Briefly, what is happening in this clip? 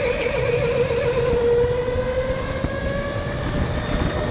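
Electric go-kart motor whining as the kart laps.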